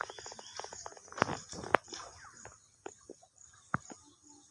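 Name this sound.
insects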